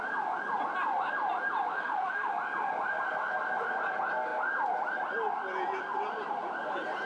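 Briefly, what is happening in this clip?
An emergency vehicle's siren in a fast yelp, its pitch sweeping up and down rapidly between a low and a high note, over and over.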